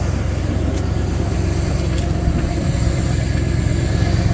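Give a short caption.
Cadillac 4.9-litre V8 idling steadily just after a cold start, running smoothly on its new idle speed control motor, with a slightly raspy note.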